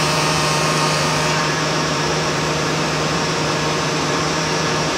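Spindle shaper (spindle moulder) running with a steady hum while a rail end is coped on a sliding jig. A low tone in the hum drops out about four and a half seconds in.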